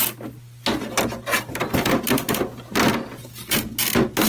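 Translucent plastic panels of a folding portable airbrush spray booth being opened out and set in place by hand: a series of irregular knocks, clicks and short scrapes of plastic on plastic.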